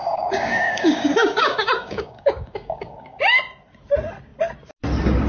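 A person laughing in short, choppy, gasping bursts. About four and a half seconds in it cuts off and a steady hiss of background noise begins.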